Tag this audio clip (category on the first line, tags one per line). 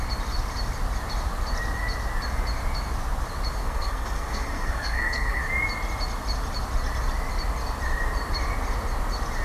Soundscapes > Nature
raspberry-pi
field-recording
meadow
nature
soundscape
natural-soundscape
phenological-recording
alice-holt-forest